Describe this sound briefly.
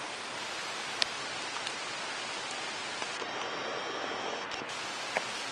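Steady hiss of rain falling, with a few faint ticks.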